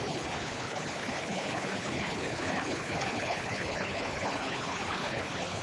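Steady rushing noise of traffic and water on a flooded street, with no single event standing out.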